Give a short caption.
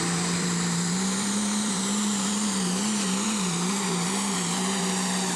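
John Deere 4440 pulling tractor's diesel engine running flat out under load as it drags a weight-transfer sled, its pitch wavering a little.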